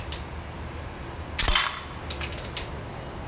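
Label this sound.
air rifle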